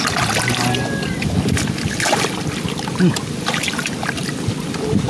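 Shallow muddy water splashing and trickling as hands grope through it, in short irregular splashes.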